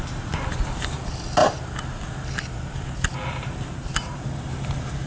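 Low steady hum with scattered small clicks and ticks, and one sharp click about a second in.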